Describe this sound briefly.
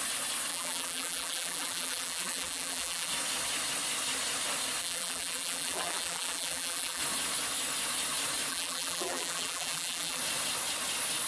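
HighTex 205-370 cylinder-arm, triple-feed heavy-duty industrial sewing machine running steadily as it stitches thick lifting-sling webbing, with a constant high hiss and an even rhythm.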